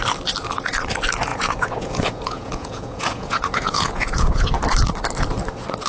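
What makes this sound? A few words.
dog chewing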